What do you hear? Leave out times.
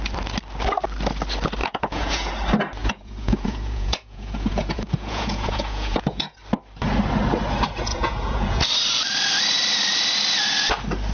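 Workshop assembly sounds: carved wooden parts being handled, knocked and fitted together, with scattered clicks and knocks.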